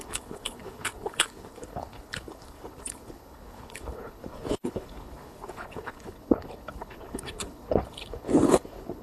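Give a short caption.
Close-up eating sounds of a person working through a bowl of rice-noodle soup: chewing with many small wet clicks and smacks.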